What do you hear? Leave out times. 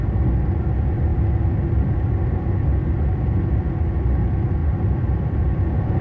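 Diesel engine of a JR Hokkaido KiHa 261 series 5000 railcar running steadily while the train travels slowly, heard inside the car.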